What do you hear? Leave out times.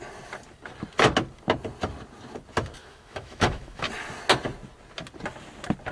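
Plastic centre-dash trim of a 2004 Ford F-150 being worked loose by hand: irregular clicks, knocks and rattles of the panel and its retaining clips, with a few sharper snaps.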